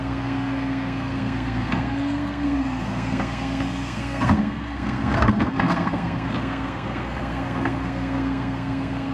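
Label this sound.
dump truck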